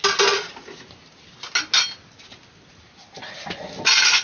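Dishes and utensils clinking and clattering in three short bursts.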